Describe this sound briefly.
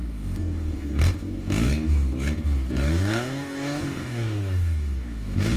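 Maruti 800 MPFI's three-cylinder engine revved in a series of throttle blips through an exhaust with no muffler fitted, the note rising and falling with each blip.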